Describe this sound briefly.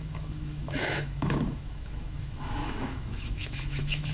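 Hands handling small objects close to the microphone.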